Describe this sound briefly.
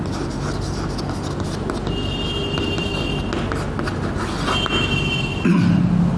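Chalk writing on a blackboard: light taps and scratches.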